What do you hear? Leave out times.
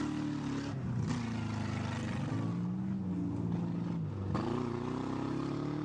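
Car engines revving up and down as a Saturn and a Buick sedan ram each other, with crunching hits of metal as they collide.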